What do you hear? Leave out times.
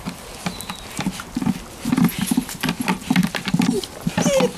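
German Shepherd puppies whining in short high squeaks.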